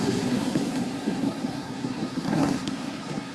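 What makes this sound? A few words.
motorcycles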